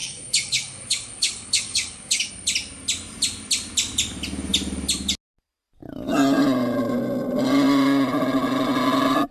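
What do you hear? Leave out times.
A few short, falling bird chirps over a quiet background.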